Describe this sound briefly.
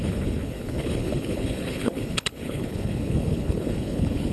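Bicycle ridden fast down a dirt singletrack: a steady low rumble of tyres on dirt and the bike rattling over the bumps, heard close up on the bike.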